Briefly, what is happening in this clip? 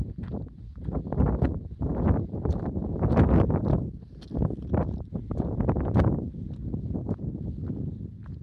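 Wind buffeting the microphone in strong, uneven gusts, with the footsteps of someone walking.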